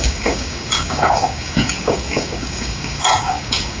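A few sharp clicks of metal utensils against a ceramic plate, with smaller ticks between; the loudest click comes about three seconds in, with another just after.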